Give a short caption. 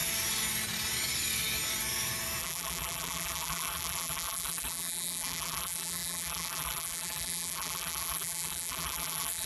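Dremel rotary tool on a flex shaft running steadily while its bit grinds down a wooden dowel plug in a guitar body's bridge post hole.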